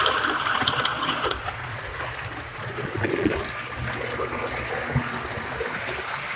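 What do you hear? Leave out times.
HO-scale model train rolling past close by on sectional track.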